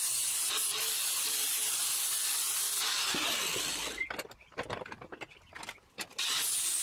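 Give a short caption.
Handheld angle grinder grinding the mushroomed steel edge of an old axe head, a steady harsh grind with a strong high hiss.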